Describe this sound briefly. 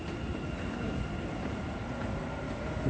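Dubai Metro train running in the station: a steady rumble under a high electric whine.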